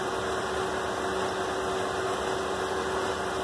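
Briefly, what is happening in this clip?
Steady electrical hum over a faint hiss, unchanging throughout.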